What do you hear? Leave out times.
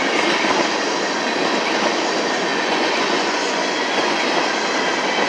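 Covered hopper cars of a freight train rolling past close by: a steady rush of steel wheels on rail, with occasional clacks as the wheels cross rail joints.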